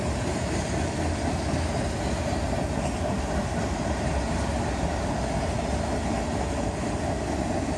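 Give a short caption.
Freight cars of a long mixed manifest train rolling past: the steady noise of steel wheels running on the rails.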